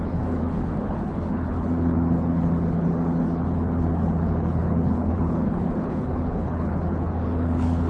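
Steady low engine drone with a hum whose higher tones fade in and out; a few faint clicks near the end.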